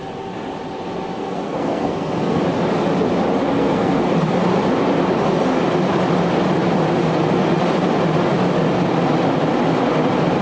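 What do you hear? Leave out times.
Nagoya Municipal Subway 6050 series train heard from inside the car while running in the tunnel.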